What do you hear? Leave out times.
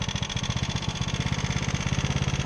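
Small single-cylinder four-stroke engine of a Coleman off-road go-kart running steadily at low speed.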